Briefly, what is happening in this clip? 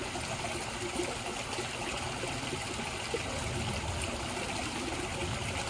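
Koi pond water running and trickling steadily.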